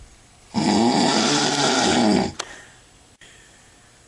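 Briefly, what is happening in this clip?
A man snoring in his sleep after drinking a lot of alcohol.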